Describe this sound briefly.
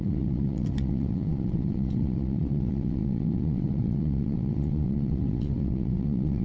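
Steady cabin noise of a narrow-body jet airliner descending to land: engine and airflow rumble with a constant low hum, unchanging throughout.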